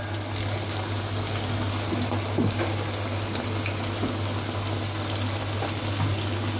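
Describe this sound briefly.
Besan-coated chicken pieces deep-frying in ghee heated on high flame: a steady bubbling sizzle.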